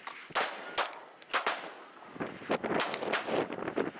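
Glock 27 subcompact .40 S&W pistol firing a string of shots, roughly two a second at a steady pace, each a sharp crack with a short ring after it.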